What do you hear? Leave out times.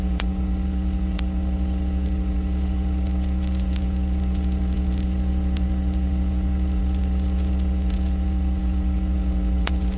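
Steady electrical hum with hiss, broken by scattered sharp clicks and crackles: the noise of the empty audio track on a transfer of silent film, with no live sound of the game.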